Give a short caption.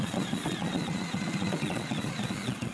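Power drill on low speed turning a long flexible drill bit inside a wall, boring down through the wooden wall plate. The motor whine wavers as the bit chews through the wood.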